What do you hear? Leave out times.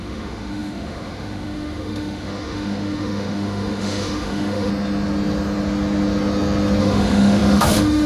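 ČD class 362 electric locomotive moving slowly along the platform, its traction equipment humming in two steady tones that grow louder as it comes close.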